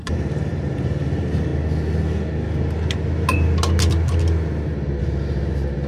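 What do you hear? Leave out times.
A short loud rush of noise.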